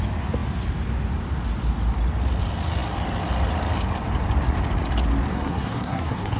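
A 25cc Craftsman two-stroke string-trimmer engine running on a homemade friction-drive bicycle as it is ridden toward the microphone, getting a little louder toward the middle, with wind rumbling on the microphone.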